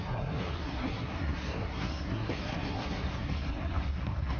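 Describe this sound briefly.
Freight cars of a long mixed freight train rolling past close by, loaded centerbeam lumber flatcars, gondolas and tank cars: a steady rumble of steel wheels on rail with frequent wheel clicks.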